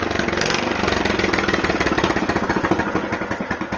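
Small single-cylinder engine of a 1986 Troy-Bilt rear-tine tiller running with a rapid, even firing beat that slows and fades as the engine winds down.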